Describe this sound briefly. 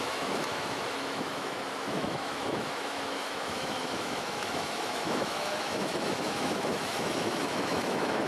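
Fendt tractors' diesel engines running under load on a grass silage clamp.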